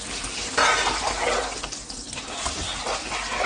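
A plastic spatula stirring kababs through thick simmering gravy in a nonstick pan, in two short bouts.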